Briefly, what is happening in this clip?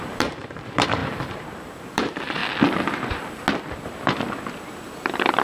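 Aerial fireworks shells bursting: a string of sharp bangs at irregular intervals.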